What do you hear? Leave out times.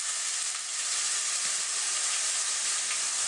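Dry-rubbed chicken pieces searing in a hot oiled pan: a loud, steady sizzle.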